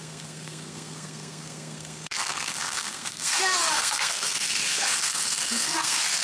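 Vegetable pancake batter frying in oil in a four-hole pan: a faint steady hum, then loud sizzling that starts suddenly about two seconds in and grows louder just before three and a half seconds in, as a pancake is turned over.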